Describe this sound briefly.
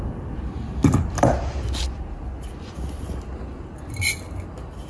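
A few light clinks and knocks of glass and metal as a French press is handled.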